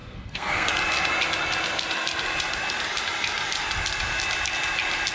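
Black & Decker heat gun switched on about half a second in: its fan motor spins up with a quickly rising whine, then runs steadily with the rush of blown air.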